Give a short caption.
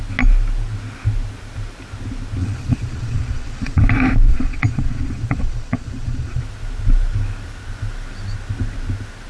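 Low rumble with irregular knocks and clicks from a head-mounted camera being moved about.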